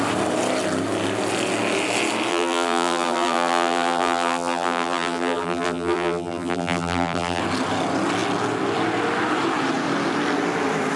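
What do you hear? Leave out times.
Several modified race cars' V8 engines running at racing speed around a short oval.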